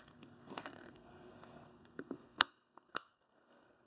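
Soft handling rustle from a hand-held phone being moved, then two sharp clicks about half a second apart in the second half, the first the louder.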